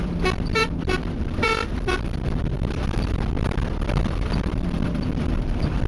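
A truck's horn sounding about six short toots, one a little longer, at camels crossing the dirt road ahead, over the steady rumble of the truck's engine and its tyres on gravel.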